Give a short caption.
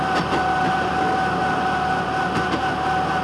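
Railroad track motorcar (speeder) running steadily along the rails.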